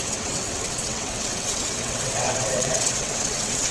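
Besan (gram-flour) batter sizzling in hot oil in a non-stick frying pan: a steady crackling hiss with scattered small pops.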